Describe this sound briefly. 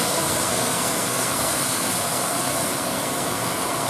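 Steady roar of heavy surf breaking and churning.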